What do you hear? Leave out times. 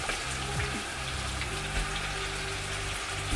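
Raw chicken pieces going into hot oil and garlic-ginger paste in an aluminium pot, frying with a steady sizzle.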